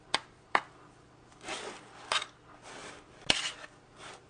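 Metal knife clinking and scraping against a metal loaf pan while it presses and spreads crumbly gluten-free dough: about four sharp clinks between soft scrapes.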